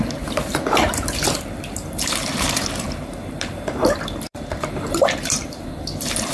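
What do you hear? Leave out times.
Pickling brine scooped from a bowl with a glass and poured into a jar packed with vegetables, splashing and trickling irregularly.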